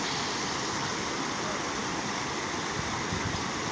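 Steady rush of floodwater in a swollen river flowing past the bank.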